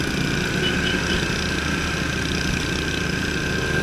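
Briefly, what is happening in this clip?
Motorcycle engine running as the bike rides through city traffic, heard from a camera mounted on the bike.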